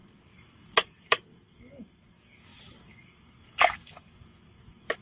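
A few separate sharp clicks and knocks of a small knife against a wooden cutting board as meat is cut up, with a short hiss about halfway through.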